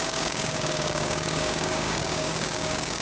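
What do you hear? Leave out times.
Toro STX-38 stump grinder running under load, its cutter wheel grinding into a tree stump. Loud, continuous engine and cutting noise with a steady whine throughout.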